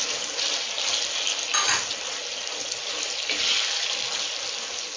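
Onions, capsicum and tomato sizzling in sauce in a non-stick kadai as they are stirred with a wooden spatula, the hiss swelling and easing with the strokes. About two seconds in comes one sharp knock, the loudest sound, as of the spatula striking the pan.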